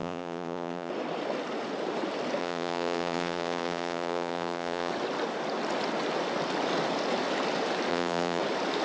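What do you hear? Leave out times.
River rapids rushing steadily around a wading angler, a dense even hiss of fast shallow water.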